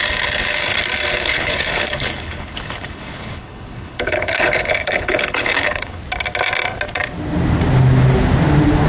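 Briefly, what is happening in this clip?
Handfuls of dried corn kernels and seeds dropped onto a wooden plank, clattering and rattling in several bursts.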